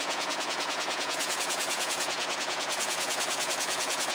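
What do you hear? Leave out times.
Air jet loom weaving denim at full speed: a fast, even clatter of the reed beating up each weft pick over a steady high hiss.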